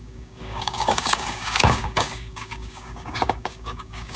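A book and its paper pages being handled: scattered rustling and small clicks, with one sharper knock about two seconds in.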